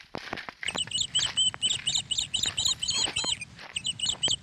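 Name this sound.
animal chirping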